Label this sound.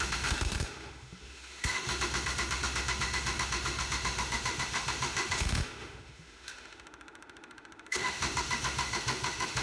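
diesel engine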